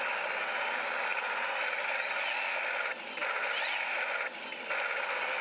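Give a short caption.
Simulated B-25 twin radial engine sound from an RC model's ShockWave sound module, playing loud through the two speakers in the nacelles. It runs steadily with two brief dips.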